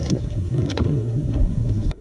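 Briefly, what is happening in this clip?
Wind rumbling on an action camera's microphone over open water.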